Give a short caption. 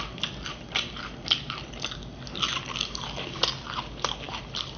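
A person chewing and biting fast food, mukbang-style: a steady run of small mouth clicks and smacks.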